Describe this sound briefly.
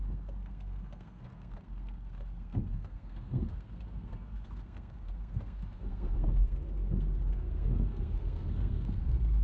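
Rain pattering on a moving car, with the steady low rumble of the car driving and its tyres on the wet road.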